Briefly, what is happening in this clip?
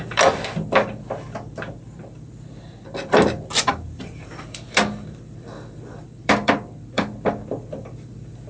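Knocks and clatters of a homemade cardboard drum-sander drum being handled and slid onto a Shopsmith spindle.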